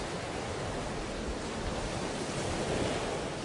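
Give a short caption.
Ocean surf, likely from a relaxation soundtrack.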